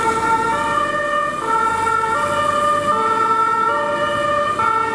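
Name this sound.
fire engine siren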